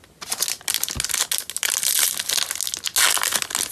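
Foil wrapper of a Topps baseball card pack crinkling and tearing as it is ripped open by hand, the loudest rip about three seconds in.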